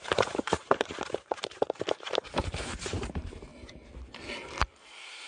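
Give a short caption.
Handling noise: rapid scraping and crackling as a tube held over the camera rubs against it.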